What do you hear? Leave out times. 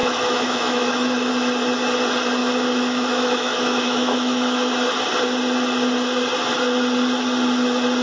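Electric countertop blender running steadily at one constant speed, its motor giving an even hum over the whirring of a liquid cucumber mixture in the jar.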